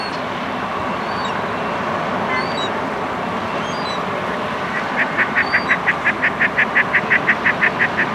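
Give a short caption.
Seagulls calling with faint short chirps over a steady rumble of harbour and ship noise.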